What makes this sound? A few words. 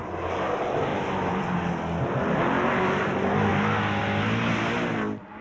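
car engine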